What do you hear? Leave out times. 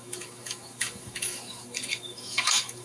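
Scattered light clicks and taps at a work table.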